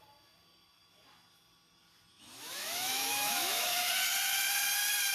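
Axisflying Blue Cat 35 cinematic FPV drone's motors and ducted propellers spinning up about two seconds in: a whine that rises quickly in pitch, then holds as a steady, wavering multi-tone buzz as the drone lifts off and hovers. Before that there is only faint room tone.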